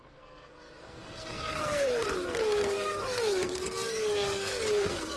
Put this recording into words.
British Motorcycle Grand Prix 2018 ... moto two ... free practic three ... maggotts ... lvalier mics clipped to sandwich box ...